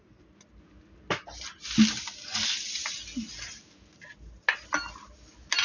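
Dishes being handled: scraping and rustling from about two seconds in, with sharp clinks and knocks near the end as the plate of rice is carried and set down.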